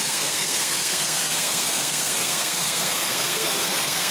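Small waterfall pouring over rock ledges into a shallow rocky stream: a steady, loud rush of splashing water that does not change.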